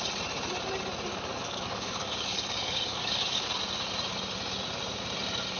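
Homemade log sawmill's engine running steadily under load while a log is pushed through its saw blade, with a hiss of the blade cutting wood, strongest in the middle.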